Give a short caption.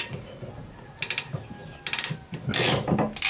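Ratcheting PEX crimp tool clicking in quick runs as its handles are squeezed to close a clamp onto a brass PEX fitting.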